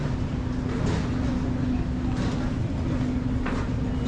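Busy transit-station concourse ambience: a steady low rumble with a constant hum, and a few brief scuffs and clicks spread through it.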